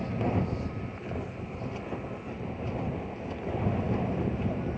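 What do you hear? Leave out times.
Model aircraft engines running at the flying field, a noisy drone that swells and fades.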